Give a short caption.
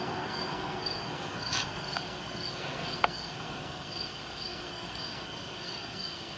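Insects chirping in the woods: a rapid, even pulsing chirp with a steady high trill beneath it, with a few light clicks.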